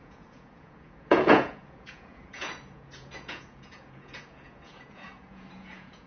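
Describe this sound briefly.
Metal chopsticks and a spoon clicking and tapping against ceramic dishes: a scatter of small clicks.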